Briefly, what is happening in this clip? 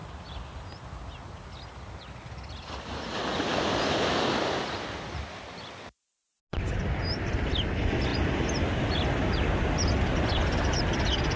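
Seaside ambience: surf washing onto the beach and wind rumbling on the microphone.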